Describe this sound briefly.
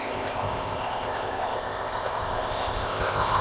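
Wind buffeting the microphone and road noise on a moving bicycle.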